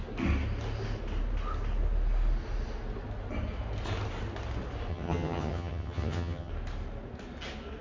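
Two armwrestlers straining against each other at a training table: short strained breaths or grunts about half a second in and again past five seconds, with a few sharp taps and creaks from the table. A low rumble runs under it and eases after about two and a half seconds.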